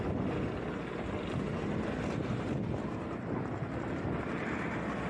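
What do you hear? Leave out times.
1963 Honda Benly 125cc twin motorcycle engine running steadily on the move, with vintage scooter engines close by and wind buffeting the microphone.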